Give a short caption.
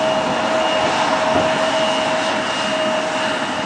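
Airbus A330-243's Rolls-Royce Trent 772 turbofans running at taxi power as the airliner rolls past.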